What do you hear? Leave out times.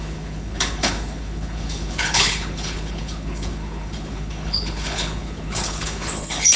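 A steady low mechanical hum, with a few scattered knocks and clicks.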